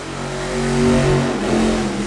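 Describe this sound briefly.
Monster truck engine revving hard and repeatedly, its pitch rising and falling.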